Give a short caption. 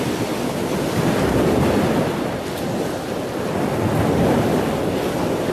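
Rough sea.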